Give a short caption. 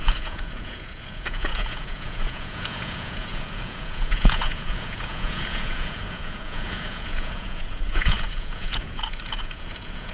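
Mountain bike descending a dry, rocky dirt trail: a steady rush of tyre noise, with frequent rattles and sharp knocks as the bike hits bumps and rocks.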